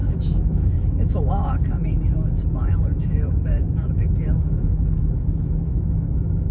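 Car driving slowly on a rough country road, heard from inside the cabin: a steady low rumble of tyres and engine, with scattered short ticks.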